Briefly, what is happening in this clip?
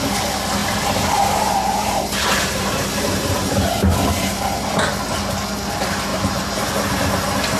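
Kitchen faucet running into a sink while a blender jar is washed by hand, with a few sharp knocks scattered through.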